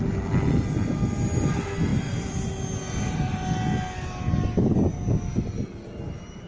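Electric 500-size RC helicopter flying: a steady whine from its brushless motor and rotor, sagging slightly in pitch as it moves off, over a low, uneven rumble. It grows fainter near the end.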